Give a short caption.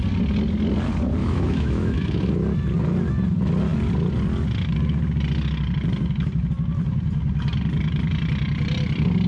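ATV engines running at low speed on a muddy trail, the nearest engine's note rising and falling a little with the throttle.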